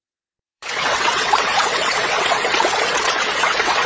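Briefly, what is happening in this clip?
Waterfall.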